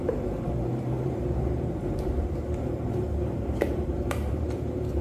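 Thick chocolate pudding being scraped out of a stainless-steel saucepan into a plastic bowl: a few light clicks and taps of the spatula against the pan, over a steady low hum.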